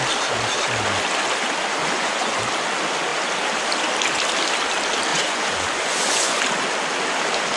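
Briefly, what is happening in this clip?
Shallow river riffle rushing steadily over stones.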